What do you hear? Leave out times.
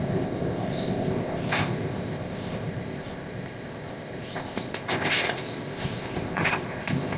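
Handling noises from measuring a plywood sheet with a tape measure: scattered clicks and knocks.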